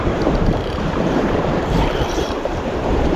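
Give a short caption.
Choppy, wind-driven lake water lapping and breaking at the shore, with gusting wind buffeting the microphone.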